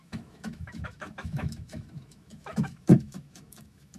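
Chickens pecking and stepping at cat food on a floor: scattered light taps and clicks, with one louder short sound about three seconds in.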